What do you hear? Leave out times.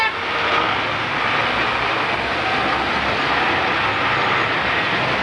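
City street traffic: running car engines with car horns tooting now and then.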